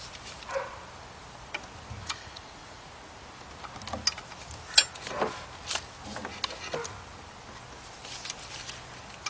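Scattered, irregular light clicks and clinks of a socket on a 3/8-inch drive extension knocking against engine parts as a bolt is guided down into a hard-to-reach hole. The sharpest clink comes about four and a half seconds in.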